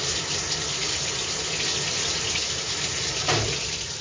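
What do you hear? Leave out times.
Water rushing and splashing in a wet bench's quick dump rinse tank during its overflow rinse step.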